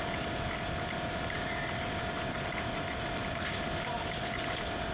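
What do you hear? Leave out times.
Irregular light metallic clicks and taps of steel bolts being turned and handled in a welded nut-and-bolt spider jig, over a steady background hum.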